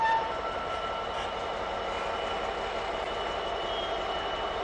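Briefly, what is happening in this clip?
Class 66 diesel locomotive's two-stroke V12 EMD engine running steadily as the locomotive moves slowly.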